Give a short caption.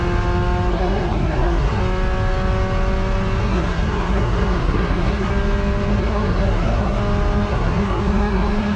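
Onboard sound of a Mercedes CLA45 AMG race car's turbocharged four-cylinder at racing pace.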